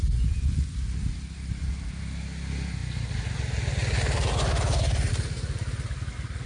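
A motorbike passing: its engine noise builds to loudest about four to five seconds in, then fades away.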